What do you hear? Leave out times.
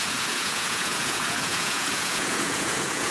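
Water from a small garden waterfall splashing in a steady rush.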